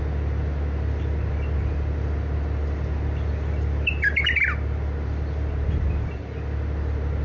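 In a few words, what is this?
bulbul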